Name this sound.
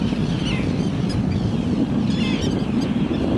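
birds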